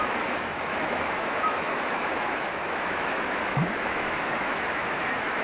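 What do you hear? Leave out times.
Steady rush of a river flowing over stones.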